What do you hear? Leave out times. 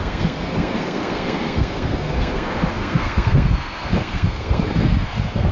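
Wind buffeting the microphone over a large electric RC boat, running on 12S batteries, out on the water.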